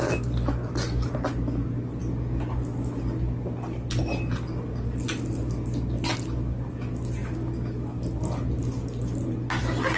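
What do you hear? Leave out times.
Close-miked eating: chewing and biting with many small wet mouth clicks and a few louder bites, over a steady low hum.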